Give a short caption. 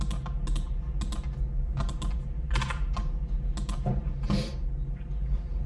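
Computer keyboard being typed on.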